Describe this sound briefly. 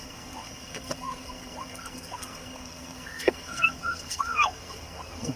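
Newborn Belgian Malinois puppy squealing.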